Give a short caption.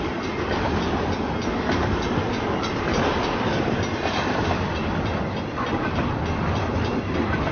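Double-stack container train's well cars rolling past: a steady rumble and rattle of steel wheels on rail, with many short clicks.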